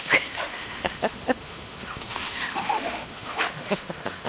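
Two dogs playing on a forest floor, their paws scrabbling and running through dry leaves and twigs with repeated sharp crackles and snaps. A short dog vocalisation comes about three seconds in.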